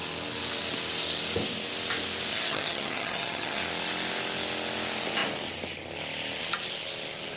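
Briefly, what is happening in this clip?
A trailer-mounted leaf loader's gas engine running steadily.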